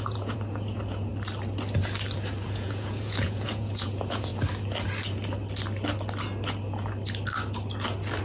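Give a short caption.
Close-up chewing and biting sounds of a person eating rice and fried vegetables, with many small wet mouth clicks and crunches. A steady low electrical hum runs underneath.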